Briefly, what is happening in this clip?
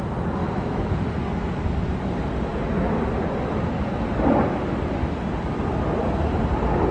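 Low, steady rumble of aircraft engines passing overhead.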